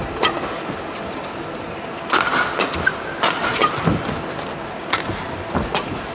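Badminton doubles rally: sharp cracks of rackets striking the shuttlecock, a little under one a second and sometimes two in quick succession. Short squeaks of shoes on the court come in between.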